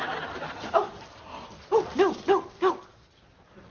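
Studio audience laughter dying away, then, about two seconds in, four short rising-and-falling vocal sounds in quick succession.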